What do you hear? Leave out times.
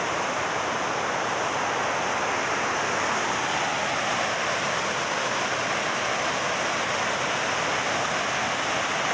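Water pouring over a low concrete dam spillway and tumbling down a rocky cascade: a steady, even rush.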